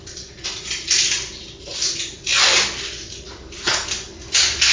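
Five or so short, hissing, rustling noises at uneven intervals, each under half a second.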